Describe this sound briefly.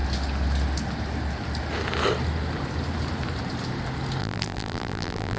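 Steady rain falling.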